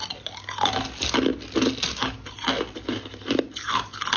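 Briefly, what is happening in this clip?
Hard ice cubes being bitten and chewed, a fast, uneven run of sharp cracks and crunches with short pauses.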